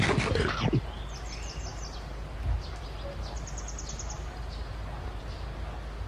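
A lion chewing and tearing at raw meat: a quick run of loud, wet crunching chews in the first second. Small birds chirp in two short bursts afterwards over a steady background hiss.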